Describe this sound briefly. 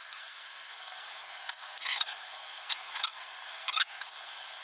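Small metal parts and hand tools clicking and scraping while a small model engine is assembled by hand: a dozen or so sharp clicks and taps, several of them short squeaks that slide down in pitch.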